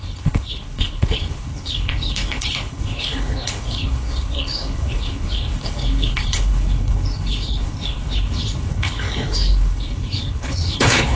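Small birds chirping in the background, a quick, continual run of short high chirps, with a few faint clicks. Near the end comes a louder short clatter as the soldering iron is set down in its stand.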